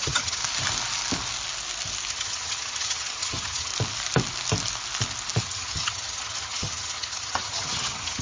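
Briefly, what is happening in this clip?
Noodles and vegetables sizzling in oil in a steel pan while being stirred, with a utensil scraping and knocking against the pan.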